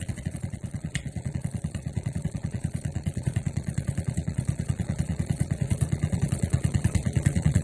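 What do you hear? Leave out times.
Small engine of a walk-behind two-wheel tractor running just after a cold start, in a fast, even beat.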